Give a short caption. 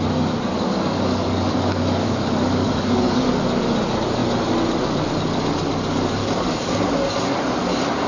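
Triumph Spitfire's four-cylinder engine running steadily, now firing on all four cylinders after a misfire on cylinder 2. It is still a little patchy with an occasional miss, which the owner puts down to fine-tuning of timing and mixture.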